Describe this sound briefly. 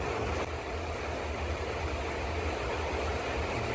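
Heavy tropical rain pouring down in gusting wind: a steady, even hiss with a low rumble underneath.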